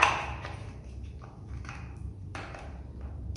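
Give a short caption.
Hard plastic parts and rubber caster wheels of a washing-machine roller base being handled and put down on a table: scattered clicks and light knocks.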